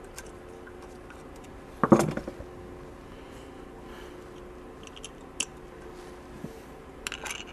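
Small metallic clicks and handling noises as the new float-bowl screws are started by hand into the S&S Super B carburetor, with one louder clatter about two seconds in and a few more clicks near the end, over a faint steady hum.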